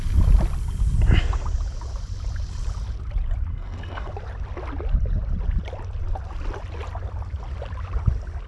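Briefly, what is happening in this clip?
Wind buffeting the microphone, with small waves lapping at the shoreline and scattered clicks and rustles.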